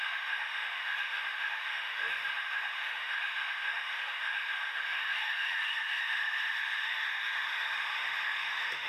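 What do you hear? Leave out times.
Model railway locomotive running on the layout: a steady mechanical whir with light rattling and clattering from its motor and wheels on the rails.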